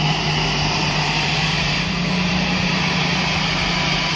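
An off-road 4x4's engine running steadily under load, its pitch stepping up slightly about two seconds in.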